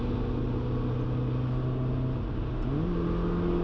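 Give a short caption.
Mazda MX-5 NB 1.6 four-cylinder through a Friedrich Motorsport Group A exhaust with tubular manifold and metal sports cat, picked up by a rear-mounted microphone while cruising: a steady exhaust drone.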